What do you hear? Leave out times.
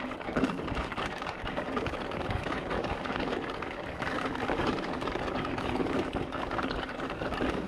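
Electric mountain bike ridden down a rocky dirt trail, picked up by a handlebar-mounted camera: continuous crunch of tyres on loose stones and soil, with many short knocks and rattles from the bike as it runs over rocks and bumps.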